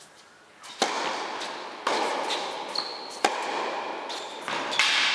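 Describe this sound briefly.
Tennis rally on an indoor court.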